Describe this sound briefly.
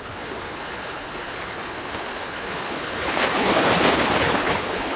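Ocean waves breaking on a beach.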